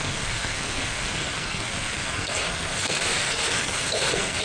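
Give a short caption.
Vegetable stir-fry sizzling in an aluminium wok with a steady hiss.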